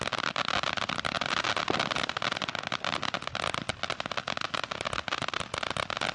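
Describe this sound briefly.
Ground fountain firework spraying sparks: a dense hiss packed with rapid crackles.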